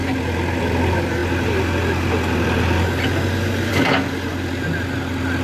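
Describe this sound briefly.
JCB backhoe loader's diesel engine running steadily while the rear backhoe digs mud.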